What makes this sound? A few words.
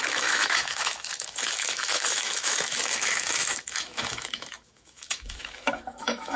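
plastic packaging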